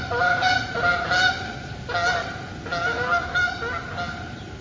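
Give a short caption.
Geese honking, many calls overlapping.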